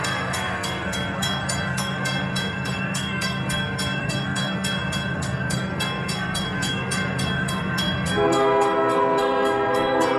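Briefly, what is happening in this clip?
Grade-crossing mechanical bell ringing rapidly and steadily, with the low rumble of an approaching CSX freight train.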